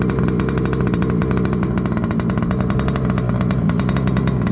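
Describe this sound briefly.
Small two-stroke petrol engine of a 1/5-scale HSP RC truck running.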